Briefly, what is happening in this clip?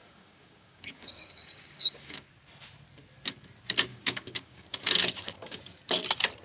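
Toy cars handled on a hard ledge.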